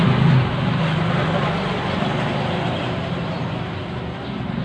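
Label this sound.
vehicle engine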